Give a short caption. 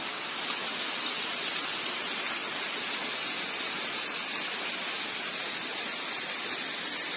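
Steady rush of water falling and cascading over rock ledges at a waterfall.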